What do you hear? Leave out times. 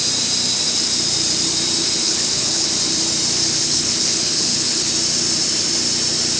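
Portable bandsaw sawmill's gas engine idling.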